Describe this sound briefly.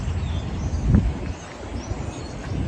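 Outdoor ambience of a walk.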